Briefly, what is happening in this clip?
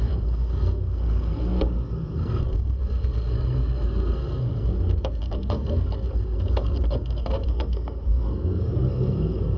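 Demolition derby car's engine heard from on board, loud and revving up and down repeatedly as the car manoeuvres, with clanks and rattles of battered body metal over it.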